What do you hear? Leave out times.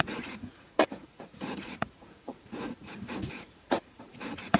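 Parting insert shaping an external slot in a cast iron (GG25) workpiece by hand strokes of a milling machine quill.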